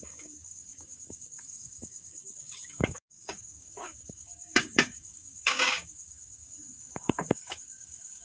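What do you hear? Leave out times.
Crickets chirping steadily in a fast high trill, with a few sharp clinks and knocks of cooking pots and a ladle.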